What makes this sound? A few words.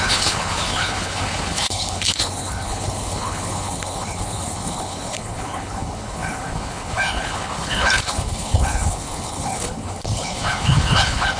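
goose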